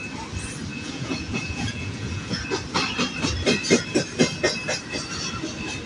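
Double-stack intermodal freight cars rolling past, steel wheels clacking over the rail joints. A quick run of loud clacks about two and a half to four and a half seconds in marks a set of wheel trucks crossing the joint.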